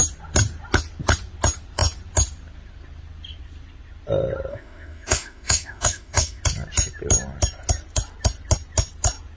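A hammer strikes the spine of a knife, driving (batoning) the blade down through a piece of green sapling wood to split it. The sharp metallic taps come about three a second. They stop for about three seconds midway and then start again.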